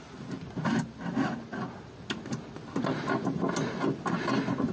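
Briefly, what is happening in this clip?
Irregular scraping, rubbing and small clicks of metal fittings against the wood of an old wardrobe as a bolt is worked by hand into its place.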